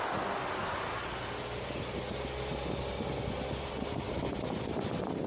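Car driving along with steady engine and tyre noise, and an oncoming car whooshing past close by at the start. From about four and a half seconds in, rapid irregular knocks and thumps.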